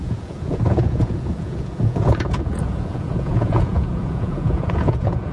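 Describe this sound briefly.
Automatic tunnel car wash heard from inside the car: a steady low rumble of water and foam on the roof and glass.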